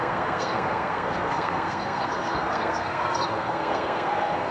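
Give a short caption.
Outdoor ambience: a steady background rush with small birds chirping repeatedly.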